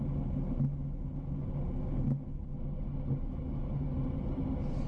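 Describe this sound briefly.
Steady, loud rumble of a bicycle riding along a paved trail, picked up by a bike- or body-mounted camera: wind on the microphone and tyre-and-frame vibration, with a constant low hum underneath.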